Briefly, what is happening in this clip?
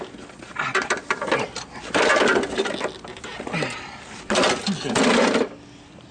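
A push lawnmower being knocked about: its metal deck clanging and rattling as it is tipped and dragged over.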